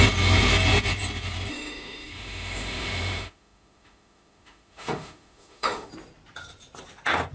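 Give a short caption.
A metal lathe runs loudly while a twist drill bores into a spinning metal part.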